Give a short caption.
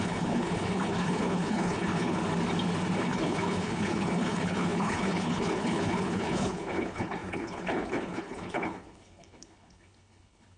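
Front-loading washing machine moving water.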